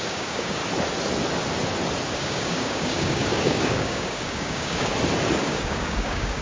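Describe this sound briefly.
Heavy rain falling steadily, with low rolls of thunder several times.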